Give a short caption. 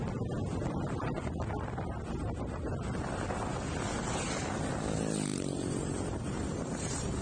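Wind buffeting the microphone over the steady rumble of a vehicle travelling along a road.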